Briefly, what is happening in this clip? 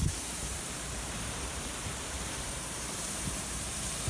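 Water jet from a pump-fed hose spraying steadily with an even rushing hiss.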